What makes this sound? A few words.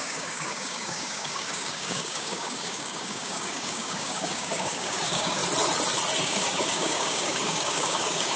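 waterfall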